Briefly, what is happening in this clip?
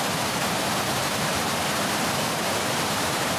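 River rapids rushing steadily over rocks: an even hiss of white water.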